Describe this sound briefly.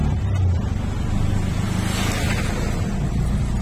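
Steady low engine and road drone heard inside a moving car.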